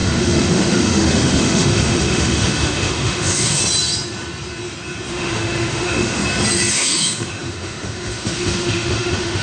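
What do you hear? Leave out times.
Freight cars of a mixed freight train rolling past close by: a steady rumble and clatter of wheels on the rails, with high-pitched wheel squeal.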